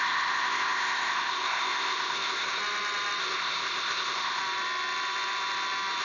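Hubsan X4 micro quadcopter's four small motors and propellers whining steadily, heard close up through the onboard camera's microphone, the pitch dipping and recovering slightly a few times as the throttle shifts in a hover.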